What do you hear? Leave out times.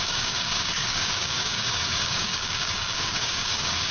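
Chicken pieces sizzling steadily in spiced oil and their own juices in an aluminium pot, stirred now and then with a wooden spoon, with a few sharp clicks over the hiss.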